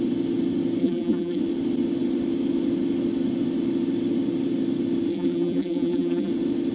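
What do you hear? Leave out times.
Steady hum inside a parked, idling police patrol car.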